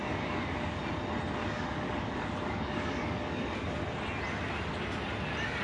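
Diesel-electric locomotive running at a station platform: a steady, even rumble, with a faint steady hum that fades out about two and a half seconds in. A few short high chirps come near the end.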